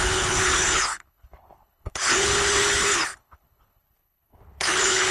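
Electric drill run in three short bursts of about a second each, holding a steady whine at constant speed, drilling holes through gasket material.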